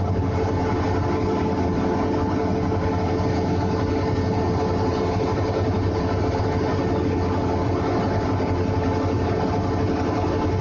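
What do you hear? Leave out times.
Cessna 172's piston engine and propeller running steadily as a loud drone, heard inside the cabin.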